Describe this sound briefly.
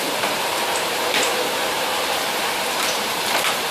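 Chicken kabab patties shallow-frying in a little oil in a pan: a faint steady sizzle with about six scattered sharp pops from the spitting oil.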